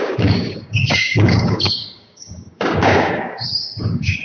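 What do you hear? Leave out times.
A squash rally: the ball repeatedly cracking off rackets and the court walls, with shoes squeaking on the wooden floor between the shots.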